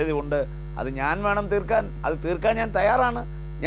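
A man talking in Malayalam over a steady, low electrical hum.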